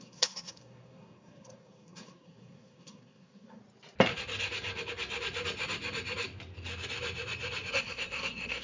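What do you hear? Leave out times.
Sandpaper rubbed in quick back-and-forth strokes over the cut rim of a glass bottle, smoothing and bevelling the sharp edge.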